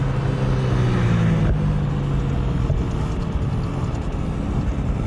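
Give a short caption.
Two-stroke paramotor engines droning overhead. One paramotor flies low past.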